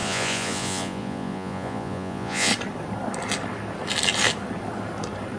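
A hot casting flask plunged into a bucket of cool water: a burst of hissing and boiling for about a second. Then several splashes and sloshes follow, the loudest about four seconds in, as the flask is swished in the water and the plaster investment breaks apart.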